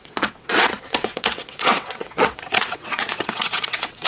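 Small cardboard mailer box being opened by hand and its packing handled: a quick run of uneven crinkling, scraping and tearing noises from the cardboard flaps and the foam inside.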